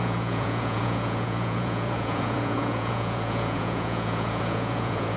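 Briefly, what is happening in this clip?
Single-engine light aircraft's piston engine and propeller heard from inside the cockpit, a loud steady drone over rushing air noise.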